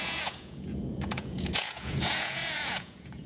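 Cordless power tool with a socket extension running in two short bursts, a whining motor spinning out the 10 mm bolts of an alternator support bracket.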